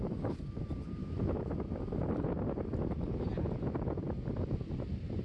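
Wind buffeting the phone's microphone: a loud, steady rumble.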